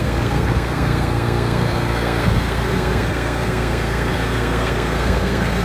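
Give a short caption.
Gasoline engine of a portable bandsaw sawmill, a modified Harbor Freight mill, running steadily under load while its band blade cuts through a large elm log.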